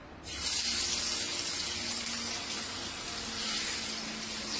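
A piece of chilli-marinated fish sizzling as it goes into hot oil in a frying pan: a loud hiss starts suddenly about half a second in and carries on steadily.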